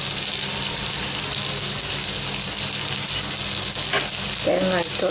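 Oil sizzling steadily in a stainless steel kadai as a tempering of mustard seeds, dals, peanuts, cashews and curry leaves fries, with many small scattered crackles.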